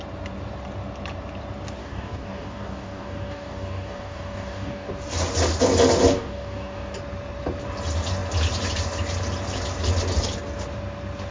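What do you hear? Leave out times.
Water running from a kitchen tap.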